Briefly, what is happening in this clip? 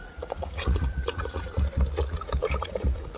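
Hands sloshing and scrubbing plastic toy cars in a tub of muddy water, with irregular splashes and knocks of plastic against the tub.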